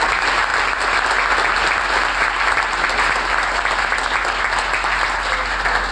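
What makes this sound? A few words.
applause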